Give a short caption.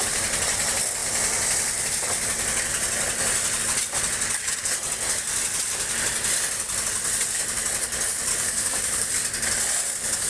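Wet river gravel and water pouring steadily from a chute into a dump truck's bed, a continuous rattling rush, over the steady hum of the loading machine's engine.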